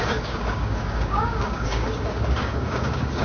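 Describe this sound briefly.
Inside a Mercedes-Benz Citaro G articulated city bus under way: steady low engine and driveline hum with rattles from the body.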